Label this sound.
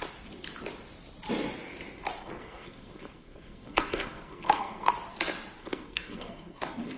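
chewing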